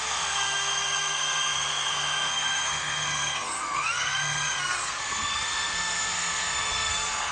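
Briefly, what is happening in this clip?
Corded electric drill boring out the old wooden handle left in a Pulaski axe head's eye.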